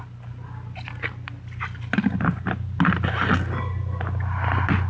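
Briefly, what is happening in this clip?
Cheese balls being eaten, with crunching mixed with the handling of a plastic cheese-ball jar: scattered clicks and knocks and a few short rustling bursts.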